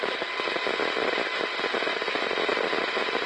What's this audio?
I recorded a radio that was on no particular station hence the static :)